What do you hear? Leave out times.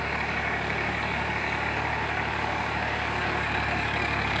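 Preet 4549 tractor's diesel engine running steadily under load, pulling a 5½-ft rotavator that churns a flooded paddy field.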